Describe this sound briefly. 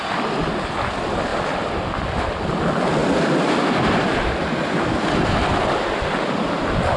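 Small waves of the Sea of Azov breaking and washing up a shelly sand beach, with wind buffeting the microphone.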